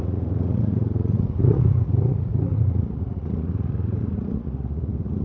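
Honda CBF500 parallel-twin motorcycle engine running as the bike moves off through traffic, with a few short rises and falls in revs about one and a half seconds in.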